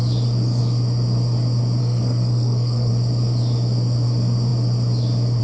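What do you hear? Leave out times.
Steady low electrical hum with a faint high whine over it, and a few faint short chirps scattered through it.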